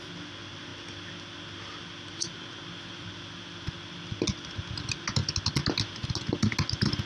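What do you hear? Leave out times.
Typing on a computer keyboard.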